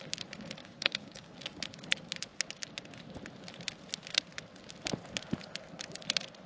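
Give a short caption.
Wood campfire crackling.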